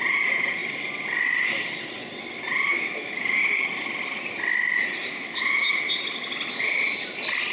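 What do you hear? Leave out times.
Spring frog chorus.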